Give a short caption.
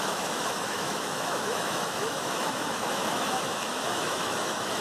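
Waterfall's steady rush of falling water, an even hiss that never lets up.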